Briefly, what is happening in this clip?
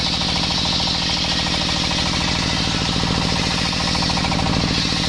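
Homemade belt-driven table circular saw running steadily under engine power, with a low chugging drone.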